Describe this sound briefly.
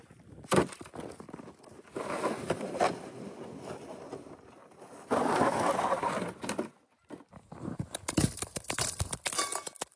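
Chunks of clear ice being handled: knocks and scrapes.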